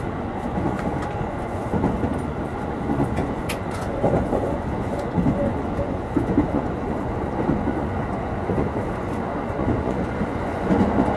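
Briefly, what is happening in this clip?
Inside a commuter electric train car in motion: a steady rumble of wheels on rails and the running gear.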